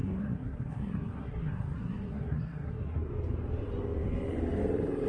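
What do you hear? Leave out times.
City bus engine running close by over a low traffic rumble.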